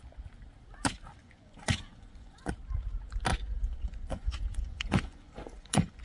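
Pickaxe and digging tools striking hard, stony soil while a foundation trench is dug by hand: a series of sharp strikes, about one every second, with a low rumble underneath from about three seconds in.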